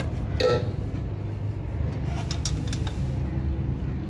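Hand tools knocking on a truck's diesel engine: one loud, sharp metal clank about half a second in and a few light taps a couple of seconds later, over a steady low rumble.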